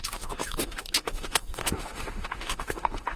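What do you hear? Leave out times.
Close-miked eating sounds: a person chewing shrimp and braised squid, giving a dense, irregular run of mouth clicks and crunches.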